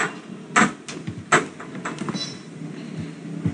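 Computer keyboard keys clicking a few separate times, roughly one keystroke every half second to a second, the loudest about half a second in.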